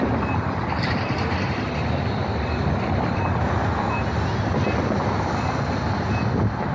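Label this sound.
traffic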